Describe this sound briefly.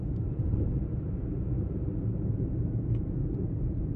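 Steady low drone of a vehicle's engine and tyres, heard from inside the cabin while driving at an even speed.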